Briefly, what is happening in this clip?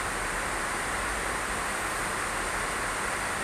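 Steady, even hiss of background room tone, with no distinct sound standing out.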